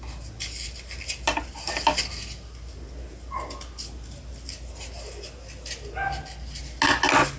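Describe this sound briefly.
Scissors snipping through cardboard.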